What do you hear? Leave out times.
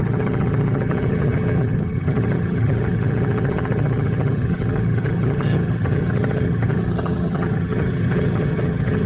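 Modified Honda Tiger motorcycle with a 300cc single-cylinder engine, running steadily at low speed. Its exhaust is loud, described as "kenceng banget" (really loud). The freshly built engine is being run in.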